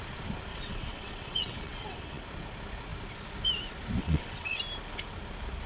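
A flock of gulls giving short, high, curving calls again and again as they crowd in to feed. Wind rumbles on the microphone underneath, gusting loudest about four seconds in.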